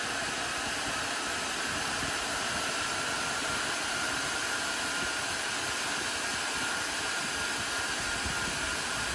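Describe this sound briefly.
Dell Compellent SCV2020 storage array's cooling fans spinning at full speed right after power-on: a loud, steady rush with a thin whine.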